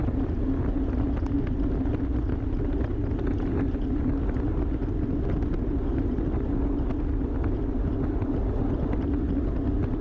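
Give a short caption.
Wind rushing over the microphone of a camera moving at bike-racing speed: a loud, steady roar heaviest in the low end, with a steady hum running underneath.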